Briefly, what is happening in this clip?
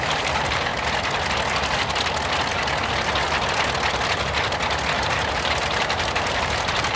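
The Bristol Freighter's two Bristol Hercules 14-cylinder sleeve-valve radial engines running steadily at low taxi power as the aircraft taxis.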